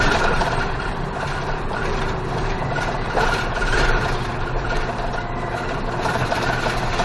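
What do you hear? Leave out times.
City bus pulling away and driving along a street, heard from inside the cabin at the front.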